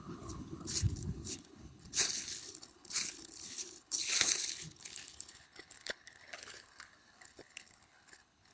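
Footsteps crunching through dry fallen leaves: an uneven run of loud crunches in the first half, thinning to quieter, sparser steps near the end.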